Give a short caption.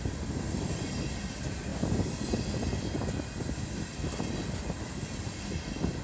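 Empty coal hopper cars of a long freight train rolling past, their steel wheels rumbling and clattering on the rails.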